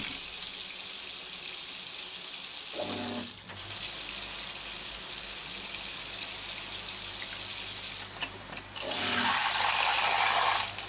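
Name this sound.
water tap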